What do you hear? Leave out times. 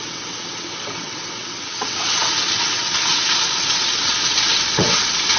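Julienned carrots sizzling as they stir-fry in sesame oil in a frying pan, starting with a loud hit as they go into the hot oil.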